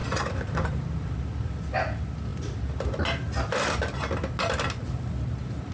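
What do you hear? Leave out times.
Light clicks and clatter of small hard objects being handled, in two short bunches with a single click between them.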